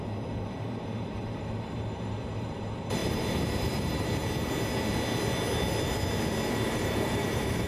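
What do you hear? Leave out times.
Iskander-M launcher vehicle running with its missile raised upright for launch: a steady mechanical hum and hiss with several high whining tones.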